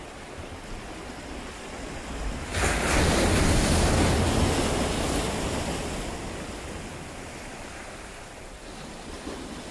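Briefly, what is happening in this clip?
Sea surf washing with wind buffeting the microphone, a steady rushing noise.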